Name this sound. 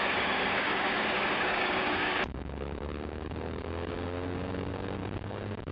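vehicle engine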